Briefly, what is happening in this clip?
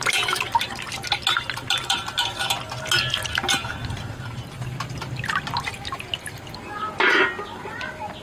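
Hands washing vegetables in water in a stainless steel bowl.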